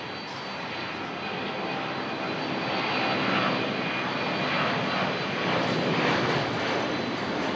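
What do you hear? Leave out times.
Boeing 767-300ER's twin General Electric CF6-80C2 turbofans at takeoff power during the takeoff roll and rotation: a steady rushing jet noise with a thin high fan whine.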